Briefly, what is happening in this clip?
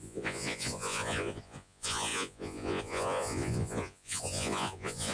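Soft crunching and chewing of shaved ice from a snowball, close to a wired earphone microphone held at the mouth: repeated crunches in short runs with brief pauses between bites.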